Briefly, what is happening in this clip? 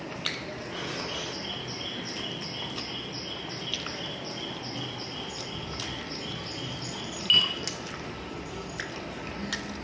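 Eating by hand: fingers mixing rice and mutton curry on a plate, with occasional sharp clinks against the dishes.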